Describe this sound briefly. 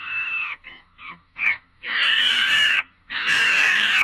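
Monkey screaming: runs of short, high calls that build into long, loud screeches.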